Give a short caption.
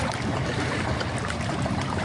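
Water lapping and splashing gently at the waterside in short, irregular slaps, over a low steady hum.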